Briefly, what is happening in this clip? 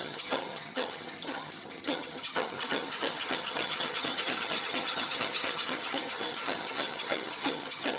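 Power hammer forging a glowing Damascus steel billet.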